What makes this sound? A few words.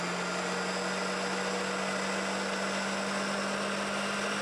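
blender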